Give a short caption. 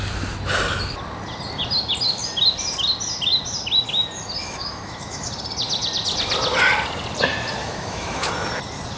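Small birds singing outdoors in quick repeated phrases of high chirps, over a steady outdoor background.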